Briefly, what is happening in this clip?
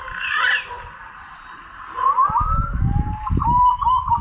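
Green pigeon singing: two runs of fluting, rising and falling whistles.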